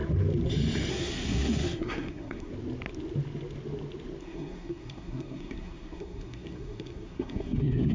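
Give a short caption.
Scuba diver breathing through a regulator underwater.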